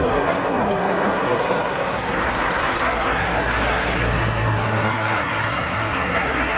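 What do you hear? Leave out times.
Busy road traffic: a steady stream of cars driving past close by, with tyre noise and engine hum and no break.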